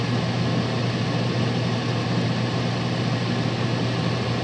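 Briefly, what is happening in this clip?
Fish steaks sizzling steadily as they shallow-fry in oil in a nonstick pan, over a constant low hum.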